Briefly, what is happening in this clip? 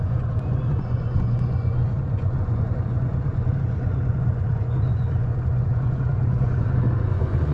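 Outboard motor of a small skiff running steadily, a constant low hum, as the boat moves across the river.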